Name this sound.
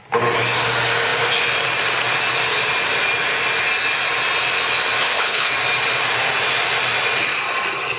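table saw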